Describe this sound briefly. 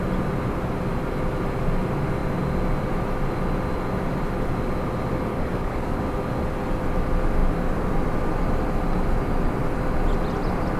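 Steady outdoor background rumble with a constant machine hum underneath, and no distinct events.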